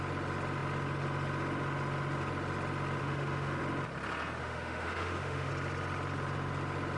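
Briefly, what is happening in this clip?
Steady running sound of a diesel tractor engine.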